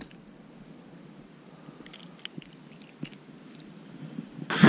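Close handling of a freshly caught bream while it is unhooked: small scattered clicks and wet squishes from hands, hook and fish, then a loud half-second rush of noise near the end.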